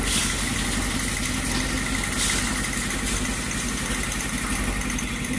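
A motor running steadily.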